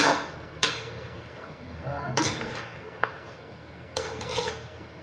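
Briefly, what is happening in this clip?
Metal spoon scraping and clinking against a wok-style pan while chicken pieces are stirred and turned.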